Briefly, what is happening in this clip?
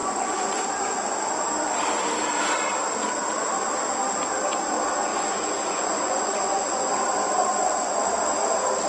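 Steady, high-pitched drone of an insect chorus over a dense layer of lower background noise.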